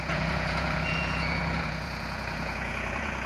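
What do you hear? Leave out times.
Sonalika tractor's diesel engine running steadily under load while the BULL loader and backhoe work.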